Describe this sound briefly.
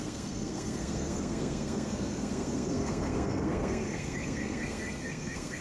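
Outdoor ambience: small birds chirping and trilling now and then over a steady low rumble.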